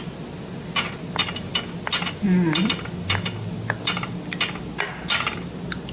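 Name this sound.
dishes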